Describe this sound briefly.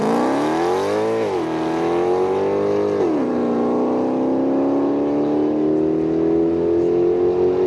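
Car engines revved hard, one clip after another.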